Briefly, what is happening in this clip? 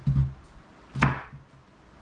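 Kitchen knife cutting white cabbage on a wooden chopping board: irregular thumps and knocks of the blade going through the leaves onto the board.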